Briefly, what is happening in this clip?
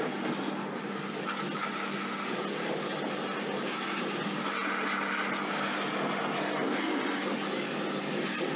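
Pressure washer running: a steady motor hum under the loud hiss of the water jet spraying mud off a mini excavator's swing motor housing.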